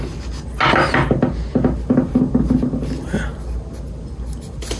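Handling sounds from a folding knife: a sharp snap about a second in, then quieter rubbing and small clicks, with a faint click near the end.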